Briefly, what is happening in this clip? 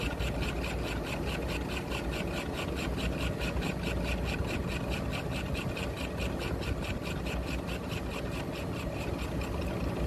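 Portable valve seat machining machine turning its cutter at about 250 RPM against the steel valve seat of a Yanmar marine diesel cylinder head, on an automatic outward cutting feed.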